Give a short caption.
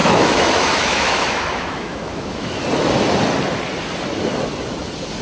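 Steady underwater rushing picked up through a dive camera's housing.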